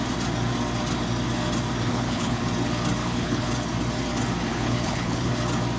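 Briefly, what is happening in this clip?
Emergency-vehicle light bar switched on and running: a steady electrical hum.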